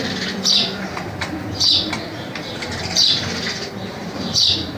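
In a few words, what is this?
bird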